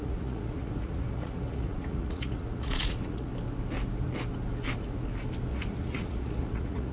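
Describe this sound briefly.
A person eating by hand, biting and chewing food with small mouth clicks throughout.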